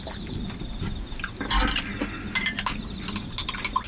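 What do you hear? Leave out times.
Insects chirring steadily in two high-pitched bands.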